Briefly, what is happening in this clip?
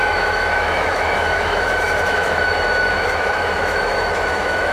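Two EMD SD40-2 diesel-electric locomotives with 16-cylinder EMD 645 engines, pulling a freight train toward the listener and growing steadily louder as they draw alongside. A low engine rumble sits under a steady high-pitched whine.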